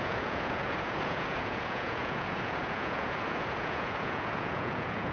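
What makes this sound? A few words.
wind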